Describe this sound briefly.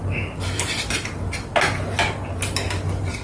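Metal chopsticks and a metal spoon clicking and scraping against a stainless steel compartment tray: scattered light, irregular clicks.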